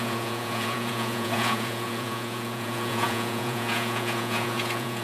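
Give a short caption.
Electric forage chopper running with its motor humming steadily while cassava stems are fed in and the blades chop them with many sharp cracks.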